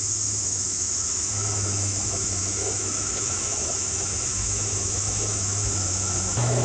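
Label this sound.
car engine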